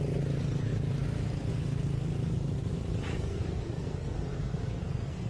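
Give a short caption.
An engine running steadily with a low, even hum, its speed unchanging.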